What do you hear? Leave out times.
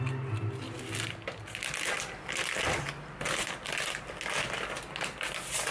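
Crinkling and rustling in dense, irregular bursts, like packaging being crumpled or handled.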